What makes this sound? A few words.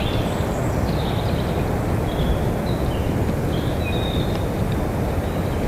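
songbird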